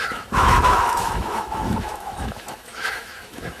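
Horse's hoofbeats as it is ridden in a small circle and brought back down to a trot, with a louder drawn-out sound from the horse about half a second in that slides slightly down in pitch.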